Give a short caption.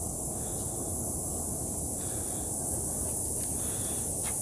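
Steady, high-pitched shrill of cicadas in the trees, with a low rumble of wind on the microphone.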